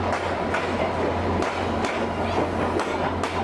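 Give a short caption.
VIA Rail EMD F40PH-2 diesel locomotive pulling in and passing close, its engine running.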